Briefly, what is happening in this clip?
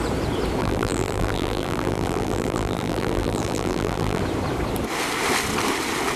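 Volcanic hot springs and fumaroles bubbling and hissing with steam.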